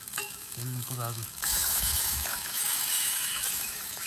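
Tomato pieces dropped into hot oil in a small camping pan on a portable butane stove, sizzling sharply from about one and a half seconds in while being stirred, then easing off toward the end.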